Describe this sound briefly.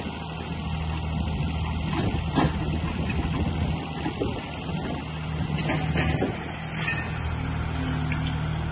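YFE20 mini excavator's engine running steadily while the arm is worked, with a few sharp metallic clanks.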